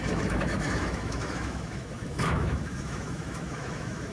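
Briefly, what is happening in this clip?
Tall wooden wall panels sliding open on their track with a low rolling rumble.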